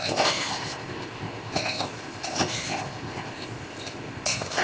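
A metal spatula stirring and scraping potatoes and soaked chana dal through fried masala in an aluminium pressure-cooker pot, in several separate strokes. The food is being fried in the spiced oil.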